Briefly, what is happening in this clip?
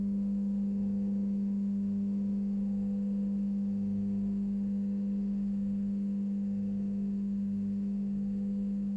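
Steady electrical hum from a 400 W probe-start metal halide lamp and its ballast as the lamp warms up.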